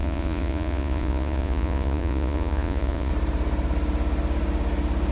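High-speed (1500 RPM) multi-needle quilting machine running steadily, with a rapid, even low beat and a steady hum.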